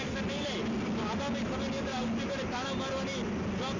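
A man speaking to camera over a loud, steady background noise.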